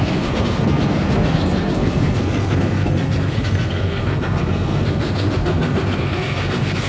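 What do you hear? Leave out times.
Narrow-gauge steam train running steadily, heard from a carriage: a constant loud rumble of wheels on the rails.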